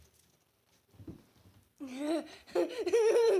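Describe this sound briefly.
A dog running after a laser dot: light, scattered taps and scuffs of its paws and claws on the floor.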